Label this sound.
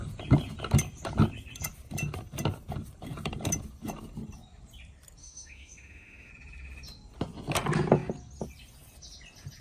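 fan motor housing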